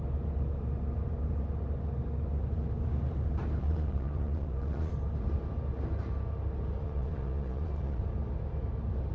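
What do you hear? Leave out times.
Volvo B7TL double-decker bus driving along, heard from inside on the upper deck: a steady deep drone from its six-cylinder diesel and driveline, with a high steady whine of the vacuum-cleaner-like kind that bus enthusiasts call a 'hoover'. Body rattles and light knocks come through.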